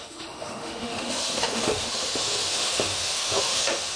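Chopped tomatoes and fried onion masala sizzling in hot oil in a kadai as a metal spoon stirs and scrapes them. A few spoon knocks come first; about a second in, the sizzle grows louder and stays steady as the stirring turns the tomatoes into the hot oil.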